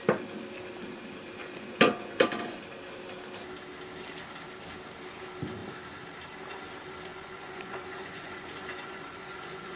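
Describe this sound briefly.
Chicken soup simmering with a steady bubbling hiss over a faint steady hum.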